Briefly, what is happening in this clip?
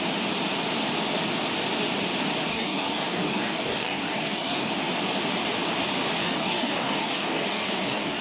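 Sogi Falls, a broad waterfall spilling over rock, and the rapids below it.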